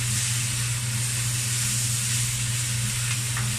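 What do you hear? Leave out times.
Onions, tomatoes and dried shrimp sizzling in a nonstick wok while a spatula stirs and scrapes them, with a few sharp taps of the spatula on the pan.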